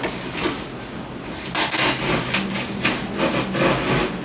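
A blade scraping and slitting the packing tape along the top of a cardboard box, with one sharper, louder scrape about one and a half seconds in.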